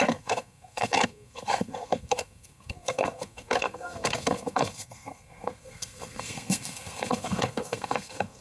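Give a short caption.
Plastic parts of a VW T5.1 pollen filter housing being handled as the new cabin filter is fitted: irregular bursts of clicks and rattles with short pauses between them.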